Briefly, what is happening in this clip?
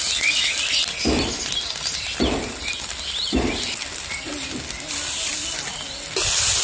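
Birds chirping, many short high calls.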